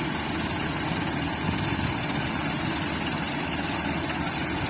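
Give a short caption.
Ford farm tractors' diesel engines idling steadily.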